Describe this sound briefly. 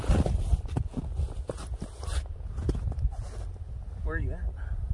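Wind buffeting the microphone as a steady low rumble.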